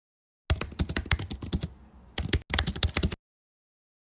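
Typing on a computer keyboard: a fast run of keystrokes starting under a second in, a short pause, then a second quick run that stops well before the end.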